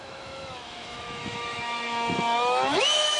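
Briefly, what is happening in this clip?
Detrum 70 mm electric ducted fan of a foam RC flying-wing jet whining in flight. Its pitch climbs slowly.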